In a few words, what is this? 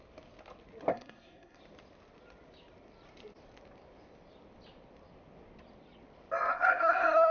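rooster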